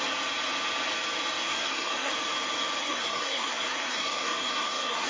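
Steady whirring hum of running machinery, an even noise with a few faint steady tones over it and no change in level.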